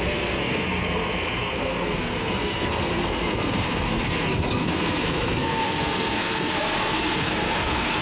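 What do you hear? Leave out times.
Tractor diesel engines running steadily, from a John Deere 7930 and other farm tractors, with a steady engine whine.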